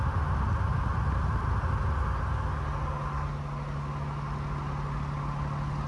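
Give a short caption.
Highway driving noise heard from a moving vehicle with the window open: loud rushing road and wind noise.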